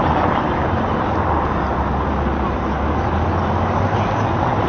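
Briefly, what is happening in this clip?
Steady city traffic noise.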